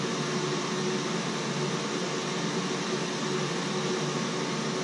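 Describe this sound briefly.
Steady fan noise: an even hiss with a faint hum, no change or break.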